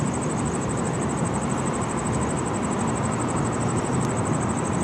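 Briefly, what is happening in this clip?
Steady night-time city background of distant traffic hum.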